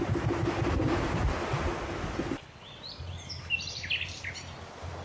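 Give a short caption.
Outrigger boat's motor running with a fast pulsing beat.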